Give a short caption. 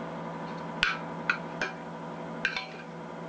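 A few light clinks of a spoon and spatula against a glass dessert stand.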